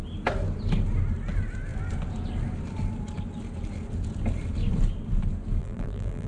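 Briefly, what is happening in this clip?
Ride noise from a moving bicycle: a steady low rumble of wind and road noise on the microphone, with occasional light clicks and a few short chirps or squeaks.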